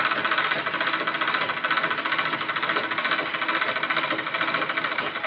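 Pico (picot-edging) sewing machine running steadily at speed, stitching cloth with a rapid, even rhythm of needle strokes.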